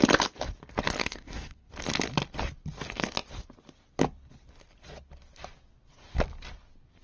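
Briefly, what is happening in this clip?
Thick slime being poked, stretched and squished by hand, giving sticky clicks and small pops.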